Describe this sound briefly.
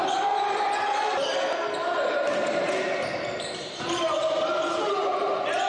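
Live basketball game sounds in a gym: the ball bouncing on the hardwood court, sneakers squeaking and players' voices, all echoing in the hall. Long squeaks, some sliding in pitch, come one after another.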